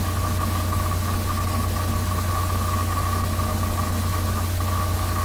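A steady mechanical hum: a constant low drone with a thin, higher whine over it that breaks off briefly about three-quarters of the way through.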